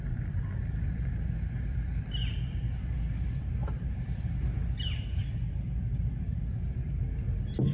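Steady low outdoor rumble with two short falling bird chirps. Near the end a sharp clink sounds as a long spoon stirs coffee in an AeroPress.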